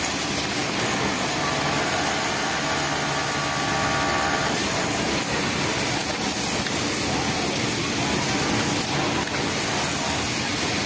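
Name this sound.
sewing machine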